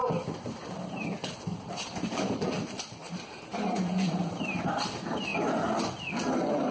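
Cavalier King Charles Spaniel puppies play-fighting: scuffling and small knocks, busiest in the second half, with a few short, high, falling squeaks.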